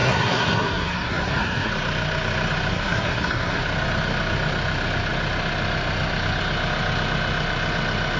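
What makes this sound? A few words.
tractor; chop saw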